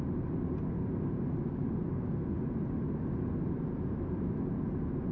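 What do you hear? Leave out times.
Steady cabin noise of a Boeing 737 MAX 8 airliner in flight, heard from a window seat: an even, low rush of airflow and its CFM LEAP-1B turbofan engines, with a faint steady hum above it.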